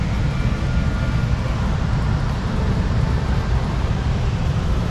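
Steady low rumble with an even hiss: constant background noise with no distinct events.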